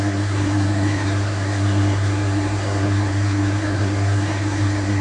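Steady low electric hum of a running kitchen appliance motor, with an even hiss over it.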